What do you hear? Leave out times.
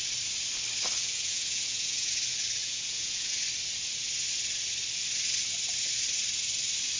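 Steady, high-pitched chorus of insects, shrilling with a slow pulse.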